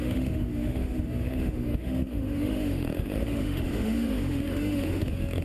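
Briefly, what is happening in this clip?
Engine of a vehicle towing a sled through snow, running steadily.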